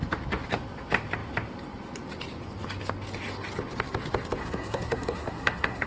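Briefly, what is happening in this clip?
Irregular light clicks and taps as a stainless steel porthole ring is held against the sanded fibreglass hull and a thin card is worked around its edge, testing whether the mounting face is flat enough to leave no gap.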